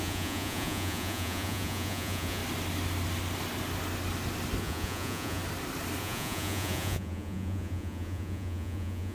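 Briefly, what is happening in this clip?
Sightseeing cruise boat's engine droning steadily with a low hum, under a loud rushing noise of wind and churning wake water.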